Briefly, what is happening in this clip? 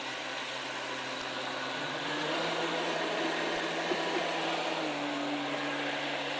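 Radio-controlled model boat running on the water: a steady motor hum over the hiss of hull and spray, growing louder as the boat comes closer.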